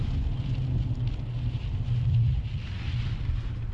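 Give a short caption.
Wind buffeting the microphone as a steady low rumble.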